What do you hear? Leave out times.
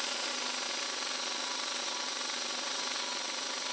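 Air-powered butterfly impact wrench running with a tap in its holder, cutting threads into 6061 aluminium extrusion.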